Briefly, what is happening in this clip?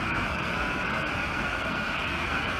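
Loud, steady rush of a high-pressure water jet blasting from a dam's outlet pipe and crashing into the river below.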